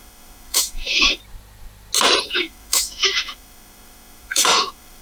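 Computer mouse clicking: four sharp clicks spread out a second or so apart, each followed by a fainter click.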